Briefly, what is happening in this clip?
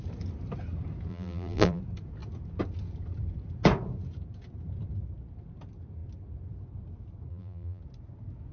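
Car cabin while driving through a hailstorm: a steady low road-and-engine rumble with scattered sharp knocks of hailstones striking the car and its cracked windshield.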